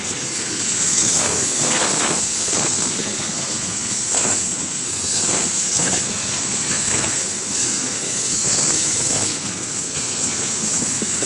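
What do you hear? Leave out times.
Tank cars of a heavy loaded freight train rolling past close by: loud steel-wheel rumble with a steady run of clacks over the rail joints, and a high wheel squeal coming and going.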